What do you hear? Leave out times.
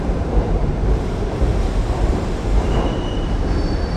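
New York City subway train pulling into an underground station: a steady rumble of steel wheels on the rails.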